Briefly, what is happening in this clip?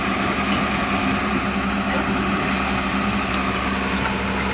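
Diesel engine of a Hyundai R245LR Smart Plus long-reach excavator running steadily.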